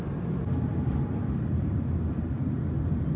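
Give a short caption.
Steady airliner cabin noise, the low drone of the jet engines and rushing air heard from a passenger seat.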